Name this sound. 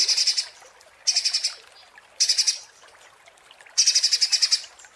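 songbird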